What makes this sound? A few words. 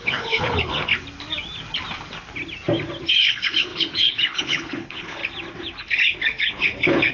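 birds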